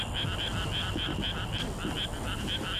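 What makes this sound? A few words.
animal call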